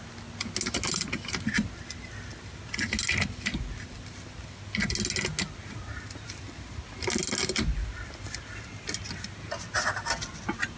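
Small hand socket ratchet clicking in short runs about every two seconds. A bolt is being wound into the jacking hole of a rear brake drum to push the stuck drum off the hub.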